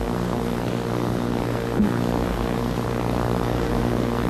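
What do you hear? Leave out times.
A steady buzzing hum with many overtones.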